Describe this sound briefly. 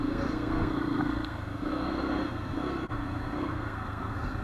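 Dirt bike engine running at low, steady throttle, its pitch wavering slightly as the rider eases along.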